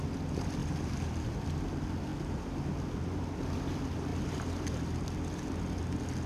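Yamaha 190 FSH jet boat's engine running steadily at low speed, an even low drone.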